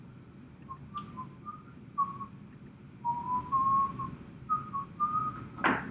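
A person whistling a tune: a run of short and held notes that step up and down in pitch. A sharp knock comes about five and a half seconds in.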